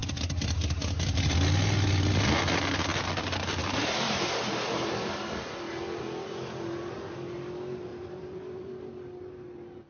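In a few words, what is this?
race car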